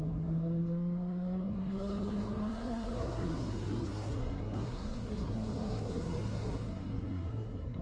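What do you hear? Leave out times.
Big-turbo Nissan 350Z engine heard from inside the cabin, accelerating hard through the gears of its manual gearbox. The revs climb, drop back at each gear change and ease off between pulls. A loud hiss rises with the harder pulls.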